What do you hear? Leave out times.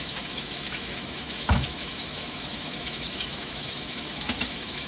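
Steak frying in butter in a Hexclad frying pan: a steady sizzle with a few sharp knocks.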